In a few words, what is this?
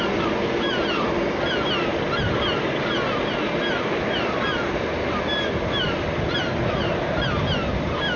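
freight train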